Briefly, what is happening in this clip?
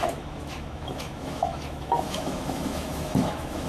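Stainless steel lunchbox bowls and plastic container lids being handled and fitted together: about seven short, scattered clinks and knocks over a faint steady low hum.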